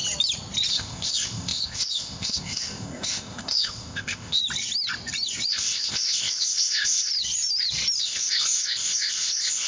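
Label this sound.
monkey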